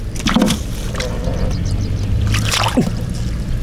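A small engine running steadily as a low drone, with a few sudden noisy sounds over it.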